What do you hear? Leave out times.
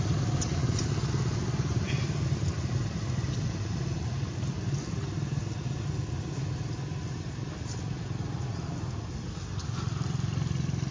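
A steady low outdoor rumble, even and without any pitched engine note, with a few faint short high chirps over it.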